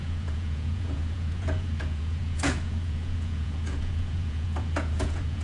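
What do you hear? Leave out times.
Plastic Lego bricks clicking and knocking as they are handled and fitted.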